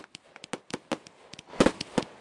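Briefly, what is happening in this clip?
Aerial fireworks going off in rapid volleys of sharp bangs and crackles.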